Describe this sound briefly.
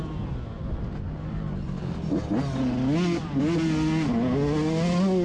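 Yamaha YZ125 single-cylinder two-stroke motocross engine under hard riding, revving up and dropping off again and again as the throttle is worked and gears are shifted.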